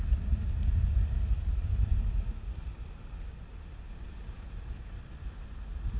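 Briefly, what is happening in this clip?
Wind buffeting the microphone.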